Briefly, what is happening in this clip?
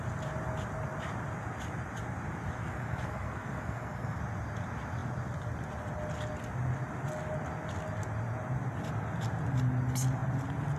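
Steady outdoor background rumble with a faint steady hum over it and a few small clicks scattered through.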